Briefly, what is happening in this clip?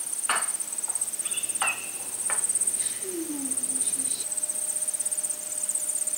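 Insects trilling steadily, a high, fast-pulsing chirr, with a few short bird chirps and a couple of light clinks of dishes being set on a table.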